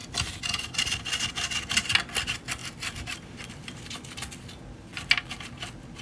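A toothbrush scrubbing a toy car's body in short, quick strokes, the bristles rubbing over it, with a brief lull past the middle.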